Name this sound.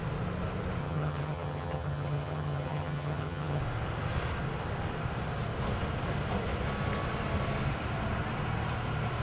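diesel engine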